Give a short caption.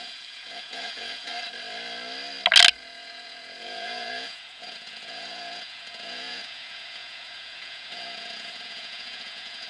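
KTM 300 EXC single-cylinder two-stroke dirt bike engine, heard thin and distant with no low end, revving up in rises as the bike is ridden.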